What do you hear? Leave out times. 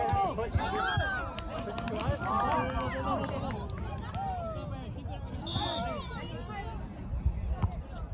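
Volleyball being played.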